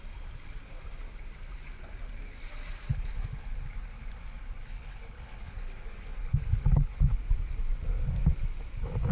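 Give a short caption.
Water lapping in a pool.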